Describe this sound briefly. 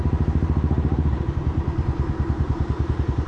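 Royal Enfield Classic 350's single-cylinder engine running steadily as the motorcycle is ridden, its firing pulses coming fast and even.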